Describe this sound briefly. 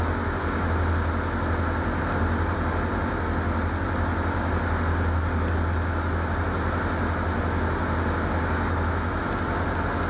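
Steady, loud low rumble of a vehicle running at constant speed, with a constant drone over it that holds even throughout.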